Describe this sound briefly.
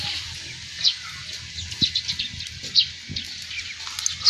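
Small birds chirping in many short, high calls at an irregular pace, with a few light knocks.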